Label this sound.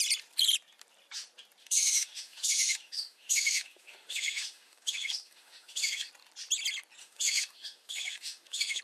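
budgerigar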